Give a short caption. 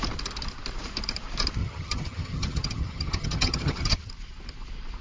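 Dryland dog-sledding rig rolling fast over a dirt trail behind a team of Alaskan Malamutes: a steady rumble of wheels and running paws.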